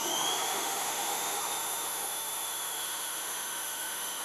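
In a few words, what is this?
circular saw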